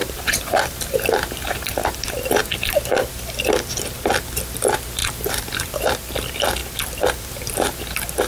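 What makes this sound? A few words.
chewing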